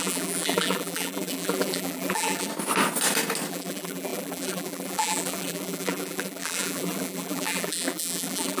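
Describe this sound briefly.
Small metal clicks, scrapes and clinks as a screwdriver takes out a screw and the sheet-metal back cover of an exhaust fan's motor is handled.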